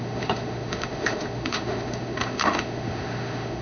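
Scattered light clicks and taps of hands handling sticky tape and pressing it onto a paper plate against a whiteboard, with one louder tap about two and a half seconds in.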